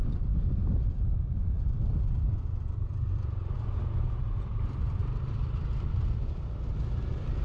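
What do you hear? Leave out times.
A motorcycle riding along a road: its engine running steadily under a heavy low rumble of wind on the microphone.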